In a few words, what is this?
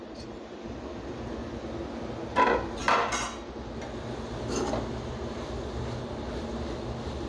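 spoon and pan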